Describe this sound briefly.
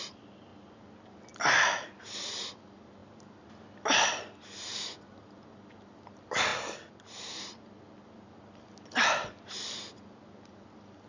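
A man breathing hard through the reps of a lying EZ-bar triceps extension: a sharp forceful breath.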